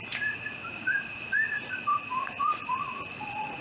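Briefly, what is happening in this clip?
A steady, high-pitched trilling of night crickets, with short chirping bird calls scattered over it and a few faint clicks.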